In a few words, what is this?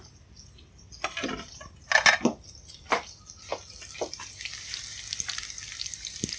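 frying oil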